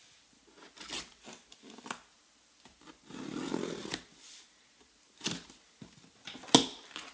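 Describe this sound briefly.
Cardboard shipping case of trading-card hobby boxes being opened and unpacked by hand: tearing, rustling and scraping of cardboard, with scattered knocks as the boxes are handled and set down.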